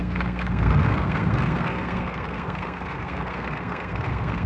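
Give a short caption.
Large crowd applauding.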